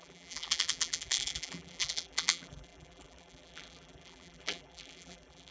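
Metal-framed glass entrance door being opened: a quick run of sharp metallic clicks and rattles from its handle and latch for about two seconds, then a single click a few seconds later.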